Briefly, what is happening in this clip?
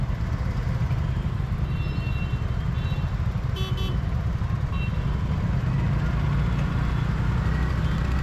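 Road traffic with a scooter engine running under it as it pulls away and gathers speed.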